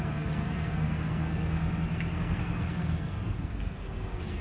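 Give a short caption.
A vehicle's engine running and its tyres rumbling on a dirt road, heard from inside the cab. The engine note holds steady.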